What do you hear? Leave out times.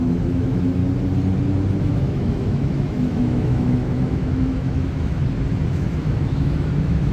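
Diesel engine of a standing passenger train running at idle.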